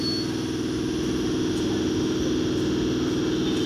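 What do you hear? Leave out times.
Electric multiple-unit local train braking to a stop: a high squeal of wheels and brakes rises in pitch over a low rumble.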